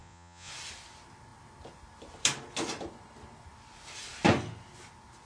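Clicks and knocks of something being handled, like a door or cupboard: a soft swish, two sharp clicks close together, then a brief rush ending in a louder knock.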